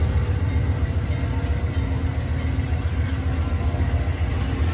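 Diesel-electric locomotive hauling a push-pull commuter train, its engine running with a steady low rumble as the train pulls away along the track.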